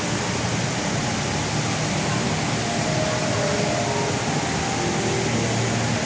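The Rain Vortex indoor waterfall pouring from the roof into its basin: a steady, even rush of falling water.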